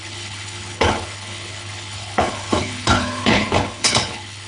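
Pizza dough being mixed by spoon and hand in a mixing bowl: a string of sharp knocks and clinks of the spoon against the bowl, a few ringing briefly, about three seconds in. Under it a faint steady sizzle from a frying pan on the hob and a low hum.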